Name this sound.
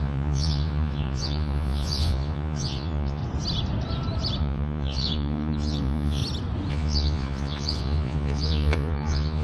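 bird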